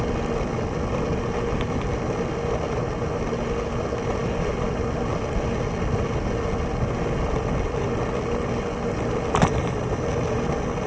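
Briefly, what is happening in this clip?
Steady rolling noise of a Moulton bicycle riding on an asphalt path: tyre and wind noise with a constant hum, broken by a few short clicks.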